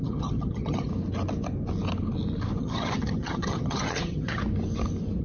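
A small cardboard box for a 1/64 diecast car being handled and opened by hand: a run of small clicks and scrapes as the end flap is worked open, busiest a little past the middle.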